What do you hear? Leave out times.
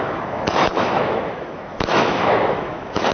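A 25-shot consumer firework cake ('Easy Does It') firing.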